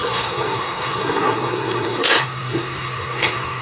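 Creality Ender-3 V2 3D printer starting to print. Its fans hum steadily while the stepper motors give off a whine of steady tones as the axes move, with a sharp click a little over two seconds in and lighter ticks near the end.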